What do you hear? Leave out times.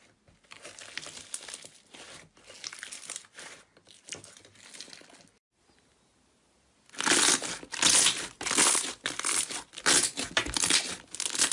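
Hands squishing, poking and pulling slime, giving sticky crackles and tearing sounds in quick, irregular bursts.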